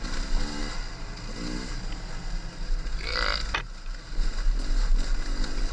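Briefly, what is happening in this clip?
Beta RR 300 two-stroke enduro motorcycle riding over rough terrain, its engine revving up and falling back again and again.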